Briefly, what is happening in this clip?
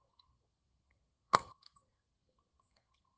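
Silicone pop-it fidget toy bubbles being pressed in, giving sharp squishy pops.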